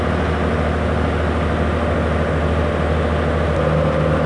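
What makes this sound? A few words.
diesel engine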